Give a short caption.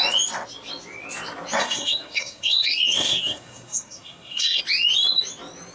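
European goldfinch twittering: a run of short, bright notes, each sliding downward, repeated in quick bursts with brief pauses throughout.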